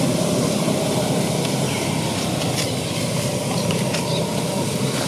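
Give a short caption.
Steady low outdoor background rumble.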